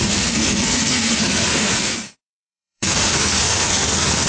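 Water spraying hard from an outdoor brass faucet into a collapsible PVC-coated fabric bucket already partly full, a loud steady rush and splash. It breaks off into total silence for under a second about two seconds in, then resumes.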